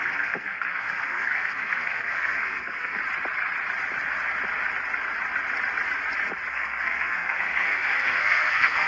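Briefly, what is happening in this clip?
Steady rushing noise of a snowstorm on a road.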